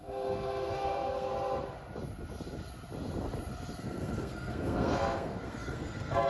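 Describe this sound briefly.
Air horn of a Florida East Coast GE ES44C4 diesel freight locomotive, sounding two long blasts.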